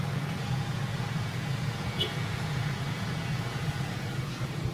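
Steady low hum and hiss of household background noise, with one light click about two seconds in.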